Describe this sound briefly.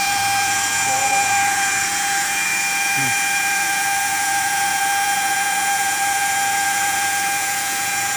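Floor-based HVLP paint sprayer (iBELL SG80-27) running steadily, its turbine giving a high, even whine, with air hissing from the spray gun as it sprays paint.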